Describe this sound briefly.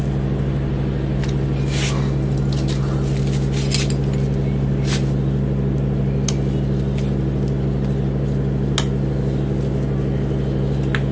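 A steady low mechanical hum, like a motor running, with scattered sharp clicks and snaps of dry roots being pulled and broken away by hand from the root ball of a bonsai stock plant.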